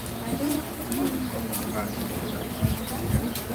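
Low, indistinct voices murmuring close by, with two dull thumps about three seconds in.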